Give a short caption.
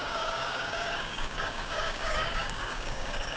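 Electric motor and gear whine of a Traxxas TRX-4 Sport RC crawler with a sensored brushless motor, driving up a muddy rock trail.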